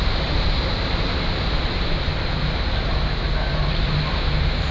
珠螺村, Nangan Township - On the coast
On the coast, Sound of the waves
連江縣, 福建省, Mainland - Taiwan Border